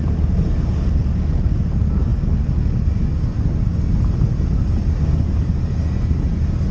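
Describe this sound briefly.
ATV engine running steadily while riding, a low drone that shifts a little in pitch.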